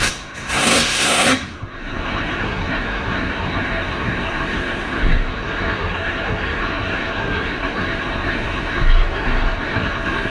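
Two blasts of compressed air from a blow gun, a short one and then a longer hiss of about a second, followed by a manual metal lathe running steadily while its tool takes a light facing cut in an aluminum part.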